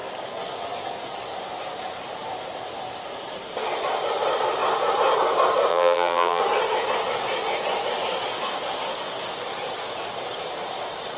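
Model trains running on layout track: a steady rolling rattle of wheels on rail. About three and a half seconds in it suddenly gets louder and peaks as several trains pass close by, then gradually eases off.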